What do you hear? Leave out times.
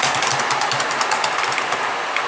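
Typing on a ThinkPad laptop keyboard.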